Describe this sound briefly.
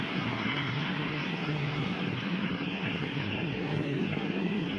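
Boeing 737 airliner's jet engines running steadily as it taxis.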